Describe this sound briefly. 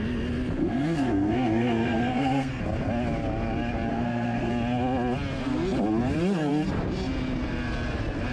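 KTM 125 single-cylinder two-stroke dirt bike engine revving under way. Its pitch climbs and drops with the throttle and gear changes.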